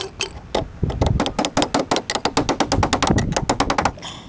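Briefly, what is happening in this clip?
Sped-up metalworking on a stripped Citroën 2CV chassis.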